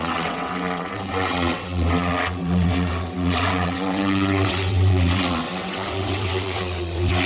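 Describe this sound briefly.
Blade Fusion 550 electric RC helicopter in flight: the main rotor and motor whine.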